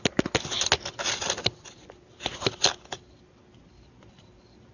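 A quick flurry of close scratchy clicks and rustles from handling near the microphone, lasting about three seconds, then only faint background hiss.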